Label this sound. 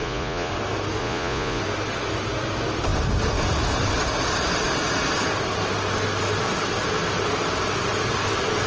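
hair dryer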